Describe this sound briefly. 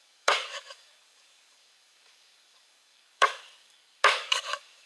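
Large kitchen knife chopping raw frogs on a wooden cutting board.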